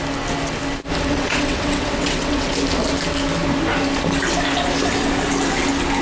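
Juice pouring from a plastic bottle into a drinking glass, a steady trickle over a faint steady hum.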